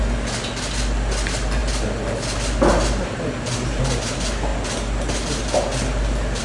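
Indistinct murmur of press-room voices with many quick clicks of camera shutters, over a steady low hum; a short louder voice sound rises about two and a half seconds in and again near the end.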